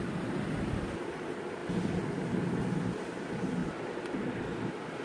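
Steady background hiss with a faint low murmur underneath, with no distinct event standing out.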